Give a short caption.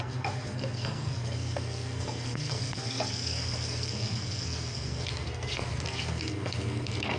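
Mustard seeds, cumin, bengal gram and dried red chillies frying in hot ghee in a steel kadai.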